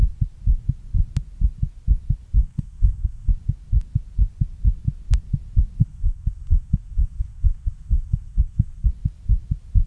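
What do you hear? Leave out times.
A person's heartbeat recorded close up, beating fast and steadily as a quick, even train of low thuds.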